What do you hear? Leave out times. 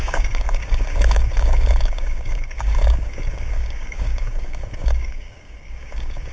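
Mountain bike descending a dirt singletrack at speed: heavy wind buffeting on a helmet camera's microphone, with tyres crunching over dry leaves and dirt, and sharp knocks and rattles of the bike over bumps, rising and falling with the terrain.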